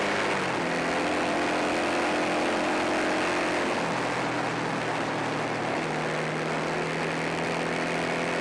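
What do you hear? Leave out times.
Manx Norton single-cylinder four-stroke racing engine pulling hard under race load, its pitch climbing and dropping back several times as the rider works through the gears. Heavy wind rush on the bike-mounted microphone runs under it.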